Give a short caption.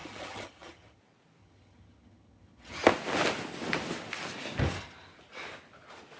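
Bedding rustling as someone tosses and turns under a duvet.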